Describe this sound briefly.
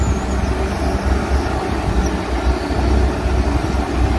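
Caterpillar 320C hydraulic excavator's diesel engine running steadily under load as it digs and swings, with a few sharp knocks from the bucket working the soil and rock.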